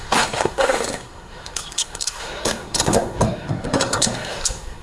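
Scattered light clicks and knocks of tools and parts being handled on a metal aircraft fuselage, with a short run of metallic ticks and rattles about two seconds in.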